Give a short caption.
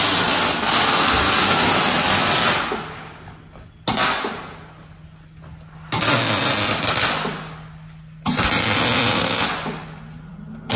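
Handheld power tool run in six bursts.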